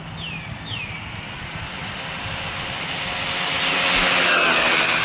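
Electric RC truck at full throttle on a top-speed run, its motor whine and tyre rush growing louder as it closes in, peaking about four and a half seconds in, then starting to fade as it goes past.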